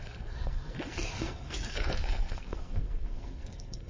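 Water splashing and wind noise aboard a small fishing boat, over a steady low rumble, with one sharp knock near the end.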